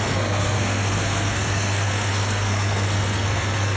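Heavy rain and storm wind making a steady, even hiss, with a steady low hum underneath.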